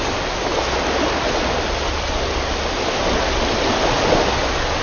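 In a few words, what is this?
sea waves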